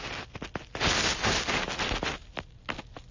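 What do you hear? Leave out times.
Fleece fabric rubbing and scraping against the phone's microphone as the phone is pressed close to a fuzzy hood.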